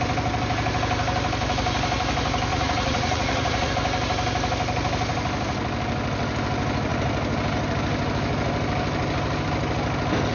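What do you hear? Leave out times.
Stationary single-cylinder diesel engine running steadily, driving a homemade circular saw that is cutting through a teak log.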